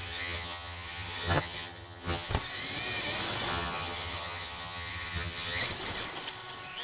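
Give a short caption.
Onboard sound of an Xray XB2 1/10 2WD electric buggy with a 13.5-turn stock brushless motor being driven hard: a high motor whine that rises and falls again and again with the throttle, over tyre noise on carpet, with many sharp knocks.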